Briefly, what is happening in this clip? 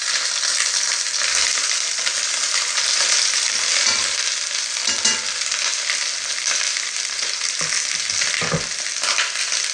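Chicken legs frying in hot fat in a cast-iron pot: a steady sizzle with crackles, and a few knocks as the pieces are turned and moved.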